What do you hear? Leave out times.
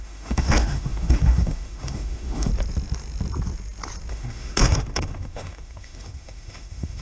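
Onboard camera on an RC plane rolling over rough tarmac.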